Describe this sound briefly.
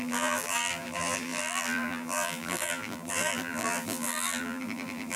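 Magpie giving harsh, rapid chattering calls over and over, the alarm chatter of a magpie under attack by a sparrowhawk.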